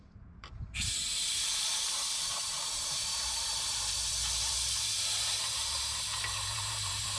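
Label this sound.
hiss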